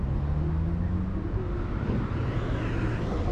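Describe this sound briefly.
Street traffic: motor vehicles running and passing over a steady low rumble.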